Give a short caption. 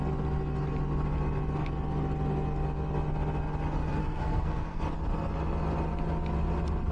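Speedboat engine running at speed, heard from on board with wind and water noise.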